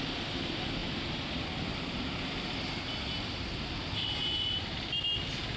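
Steady noise of busy road traffic. From about three seconds in, a run of short, high-pitched beeps cuts through it several times.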